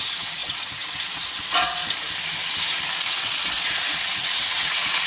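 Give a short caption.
Beef, cauliflower and carrot sizzling in a hot steel wok, a steady frying hiss.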